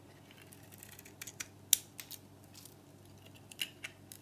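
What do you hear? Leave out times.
Metal knife blade shaving a bar of dry, crisp soap with a green painted, varnished coat: irregular crisp crackles and scraping as the flakes snap off.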